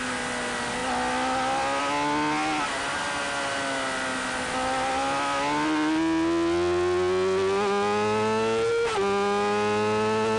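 Racing motorcycle engine heard from a bike-mounted camera, under load through corners. Its pitch dips as the throttle is eased, then climbs steadily under acceleration, with a sudden drop about nine seconds in at a gear change before it climbs again.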